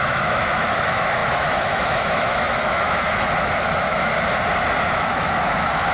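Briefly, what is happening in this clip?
Harrier T12 jump jet's Rolls-Royce Pegasus engine holding the aircraft in a hover during a vertical landing. It makes a loud, steady jet rush with a wavering whine in it.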